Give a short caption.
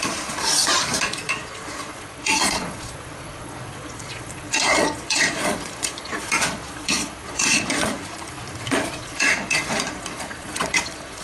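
A metal spatula stirring chicken, onion, tomato and curd in a metal pot on a gas stove, scraping and clinking against the pot's sides and bottom at irregular intervals, over a faint sizzle of the masala frying.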